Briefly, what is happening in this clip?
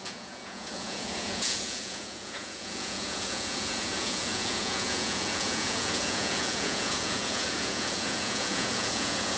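Mitsubishi 1E-4 four-colour sheet-fed offset printing press running with a loud, steady mechanical clatter.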